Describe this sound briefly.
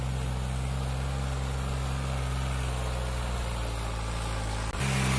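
New Holland 3600-2 tractor's three-cylinder diesel engine running under heavy load as it pulls a fully loaded trolley up a steep grade.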